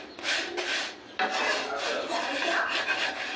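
Wooden spatula rubbing and pressing a roti against a dry metal karahi while it is reheated: a few short swishes, then a sharp knock about a second in, followed by steady scraping.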